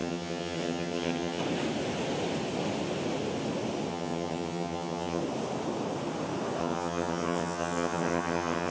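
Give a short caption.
Ocean waves breaking.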